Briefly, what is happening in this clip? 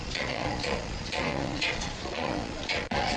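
Metal-on-metal hammering and clanking on steel scaffold tubes and fittings.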